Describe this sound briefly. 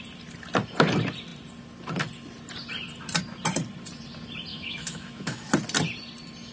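A step-on paw-pedal dog water fountain in a plastic kiddie pool spurting and splashing in short, irregular bursts as an Australian Shepherd presses the pedal and bites and laps at the jet of water.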